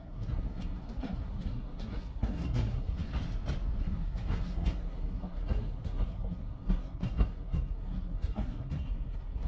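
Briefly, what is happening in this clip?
A train rolling past over rail joints and points.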